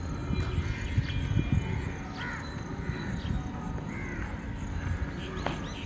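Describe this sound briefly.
Crows cawing several times.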